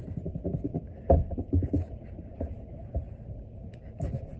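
A kitchen knife sawing and scraping into the hard rind of a Boston Marrow winter squash, with small knocks on the cutting board. The sound is irregular, and the sharpest knock comes about a second in.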